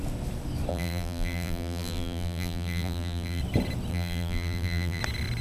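A handheld metal-detecting pinpointer probing a dug hole for the target, its steady high tone switching on and off repeatedly as it is moved against the soil. Under it there is soft scraping and handling noise, with a few knocks.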